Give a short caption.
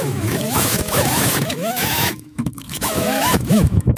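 FPV racing quadcopter's motors whining, the pitch rising and falling quickly with the throttle, over rushing wind and hiss on the onboard camera's microphone.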